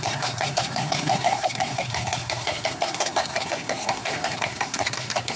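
Metal fork or spoon beating eggs in a stainless steel mug, clinking rapidly and evenly against the sides at about eight strokes a second. The beating stops just before the end.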